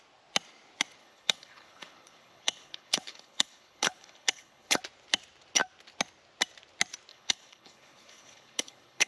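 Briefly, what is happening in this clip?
Small hatchet chopping repeatedly into a hard persimmon branch.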